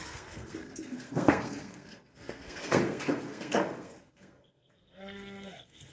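A goat bleats once, a steady call of about half a second, about five seconds in, after several rough rustling noises.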